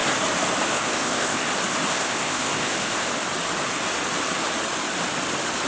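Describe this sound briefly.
Small rocky stream rushing and splashing over stones, a steady, unbroken sound of running water.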